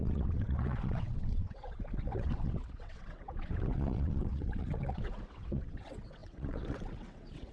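Kayak paddling on a river: water sloshing and wind rumbling on the microphone, in two swells, with a single sharp knock about five and a half seconds in.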